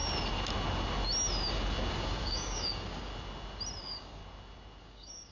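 Gull chick peeping: a thin, high call that rises and falls, repeated five times about every second and a half. Under it, a louder rushing noise starts suddenly just after the start and fades out over about five seconds, with a single sharp click about half a second in.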